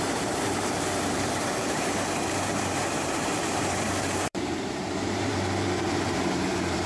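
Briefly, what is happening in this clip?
Kubota DC-68G combine harvester's diesel engine running steadily as the machine churns through canal water.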